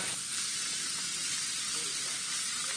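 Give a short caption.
Sea bass fillets sizzling steadily on a hot flat-top griddle, with a few light clicks scattered through.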